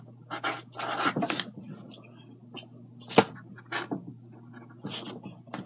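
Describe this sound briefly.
Handwriting on paper: short irregular pen strokes with pauses between them.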